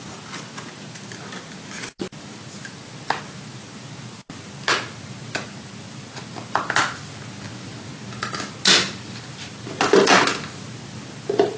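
Scattered plastic clicks and snaps from handling a Xiaomi Redmi Note 4G as its snap-on plastic back cover is prised off and its clips release. The loudest snap comes about eight and a half seconds in, followed by a quick run of clicks a second later.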